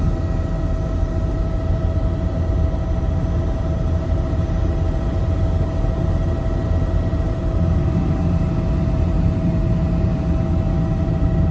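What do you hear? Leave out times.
Helicopter in flight heard from inside the cabin: a steady low rumble of rotor and engine with a constant whine over it.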